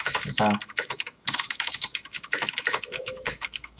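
Fast typing on a computer keyboard: a quick, dense run of keystrokes with a couple of brief pauses.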